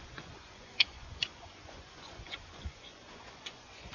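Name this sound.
eating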